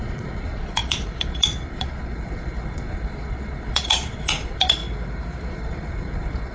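Metal spoon clinking as sauce and doubanjiang are spooned into a wok of minced beef: a few sharp, ringing clicks about half a second in, then another cluster of four or five about three and a half seconds in, over a faint steady background.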